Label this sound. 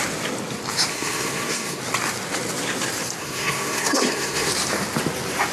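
dog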